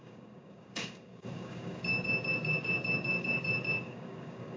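Grizzly DRO readout console switched on with a click about a second in, then a low hum; its buzzer follows with a fast run of high beeps, about five a second for two seconds, as the display runs its power-up test.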